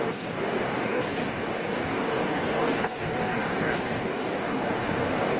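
MGI JetVarnish 3D press with its iFoil unit running gold foil: a steady machine running noise, with five short hisses over it.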